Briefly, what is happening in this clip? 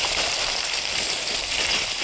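Loose scree stones crunching and sliding under boots as a hiker runs down a scree slope.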